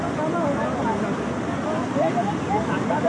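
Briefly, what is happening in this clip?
Fast floodwater rushing across a road, a steady noisy roar, with several people's voices repeatedly calling out over it.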